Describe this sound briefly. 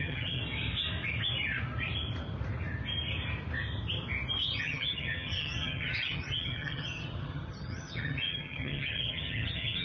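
Red-whiskered bulbul singing: a quick, continuous run of bright chirps and short sliding whistled notes.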